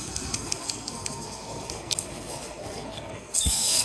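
Low steady rumble of outdoor air and handling noise on the microphone, with faint rustling ticks, and a louder brief rustle with a soft thump about three and a half seconds in.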